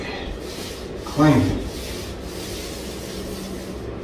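Paint roller on an extension pole rolling paint on, a steady rubbing swish. About one and a half seconds in, a short voice sound falls in pitch.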